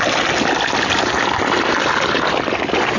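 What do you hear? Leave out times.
Water pouring steadily from the open end of a PVC pipe and splashing into a shallow puddle: the continuous outflow of a siphon system drawing water from a river.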